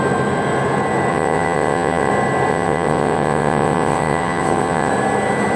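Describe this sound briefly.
Aerospatiale Alouette II SA318C helicopter in flight, heard from inside the cockpit: the Turbomeca Astazou turboshaft's steady high-pitched whine over the rush of rotor and airflow noise.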